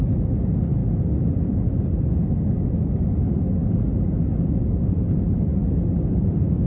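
Airbus A320-family jet airliner on its takeoff roll, heard from inside the cabin: the engines run at takeoff power, a loud, steady rumble.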